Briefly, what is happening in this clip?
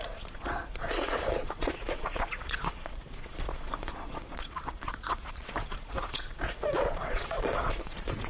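Close-miked eating sounds: biting and chewing braised meat on the bone, crunching through cartilage, with many small wet mouth clicks.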